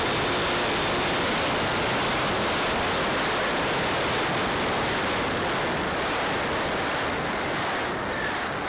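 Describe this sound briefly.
Steady rush of airflow over a small onboard camera on a Habu RC electric ducted-fan jet, with the fan's whine faintly under it at low throttle as the plane glides in on a landing approach.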